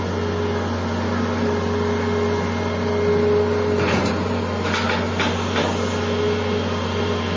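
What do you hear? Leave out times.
Hitachi EX200 hydraulic excavator's diesel engine running under working load with a steady drone and a hydraulic whine.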